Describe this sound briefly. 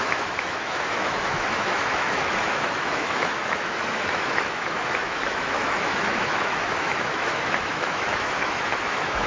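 Large audience applauding.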